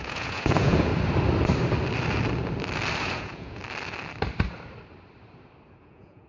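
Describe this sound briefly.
Aerial firework shells bursting overhead in a dense, rapid run of bangs.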